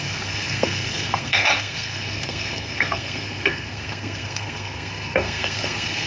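Sliced onions sizzling in hot oil in a wok as a spatula stirs them, knocking and scraping against the pan now and then, with two sharp knocks about a second in and another near the end.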